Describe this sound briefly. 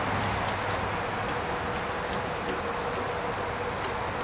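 Steady high-pitched chorus of insects, such as crickets, droning without a break.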